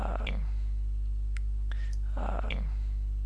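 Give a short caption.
A steady low hum.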